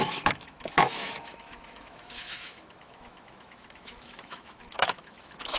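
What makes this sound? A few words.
metal objects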